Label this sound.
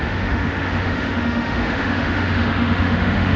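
vehicle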